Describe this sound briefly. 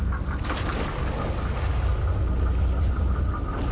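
Steady low engine rumble.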